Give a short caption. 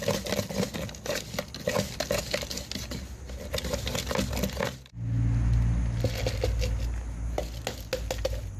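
A charcoal powder mixture being stirred and kneaded in a plastic jar, giving a run of quick clicks and scrapes against the plastic.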